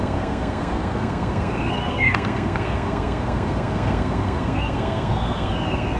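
Steady rumble of distant road traffic, with two high whistling calls that each rise and then fall, about two seconds in and again about five seconds in.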